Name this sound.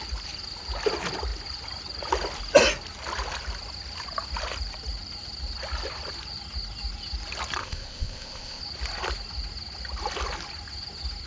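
water splashing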